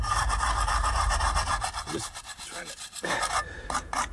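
Small wire brush scrubbing the metal tip of a 1984 Ford LTD's distributor rotor clean. It starts with rapid back-and-forth scratching for about three seconds, then gives a few slower, separate strokes.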